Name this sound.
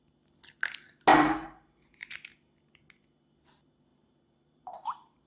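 egg cracking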